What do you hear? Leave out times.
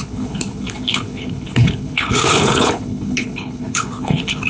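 A person eating noodle soup close to the microphone: chewing and small wet mouth clicks throughout, with about six louder slurps of broth and noodles from a spoon.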